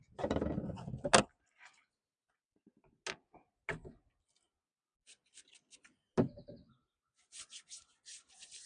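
Rustling and a few sharp clicks and knocks of small objects being handled, then a quick run of short hissing or rubbing strokes near the end, about four a second.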